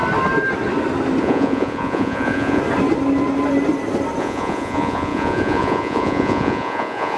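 Train wheels and bogies rolling over a railway turnout, with a steady metallic wheel squeal over the rumble. The low rumble stops about six and a half seconds in as the last wheels clear the switch.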